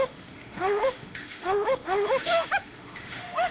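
Small curly-coated dog giving short, high whining yelps in quick groups of two or three, about a dozen cries in all.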